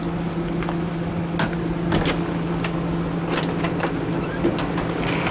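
A steady low mechanical hum, with two sharp clicks about one and a half seconds in.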